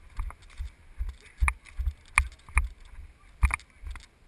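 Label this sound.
footsteps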